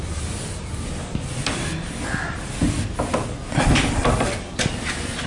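Whiteboard being wiped clean with an eraser: repeated rubbing strokes across the board, loudest about three and a half seconds in.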